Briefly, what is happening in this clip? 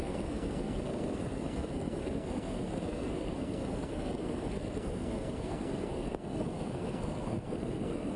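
2012 Chevrolet Cruze 1.4-litre turbo with a K&N Typhoon intake driving at street speed, heard from a camera mounted low on the outside of the car.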